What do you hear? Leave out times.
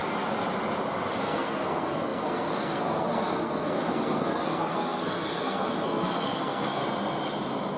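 Airbus A320 airliner's IAE V2500 turbofan engines passing low overhead on landing approach, gear down.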